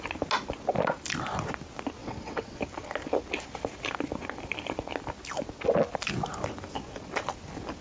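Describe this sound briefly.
Close-miked eating sounds of soft chocolate mille crêpe cake: irregular wet clicks and smacks of chewing, with a metal fork cutting and tapping against a paper plate.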